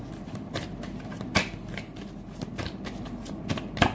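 A tarot deck being shuffled by hand: a run of quick, irregular flicks and slaps of cards against each other, with one sharper slap about one and a half seconds in.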